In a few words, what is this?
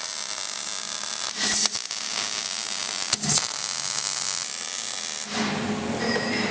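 welder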